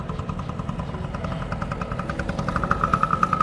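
Yamaha PW50 mini dirt bike's small two-stroke single-cylinder engine idling with a rapid, even putter. It grows louder about two and a half seconds in.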